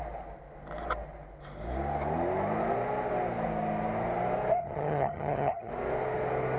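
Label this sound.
car engine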